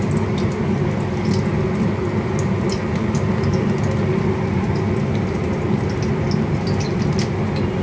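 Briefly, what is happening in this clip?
Battered chicken pakora pieces deep-frying in hot oil in a steel wok: a steady sizzle.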